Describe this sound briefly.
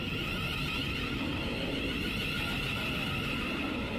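Thameslink Class 700 electric multiple unit accelerating away from the platform: a whine from its traction equipment, coming in two spells, over the rumble of wheels on rail.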